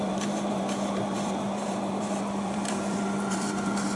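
Kodak Carousel S-AV2000 slide projector's cooling fan running with a steady hum, with a few faint clicks of the zoom lens being handled.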